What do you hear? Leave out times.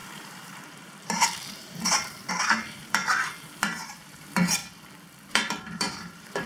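Paneer butter masala gravy sizzling in a pan over the flame while a spoon stirs it, with a run of scrapes and knocks against the pan.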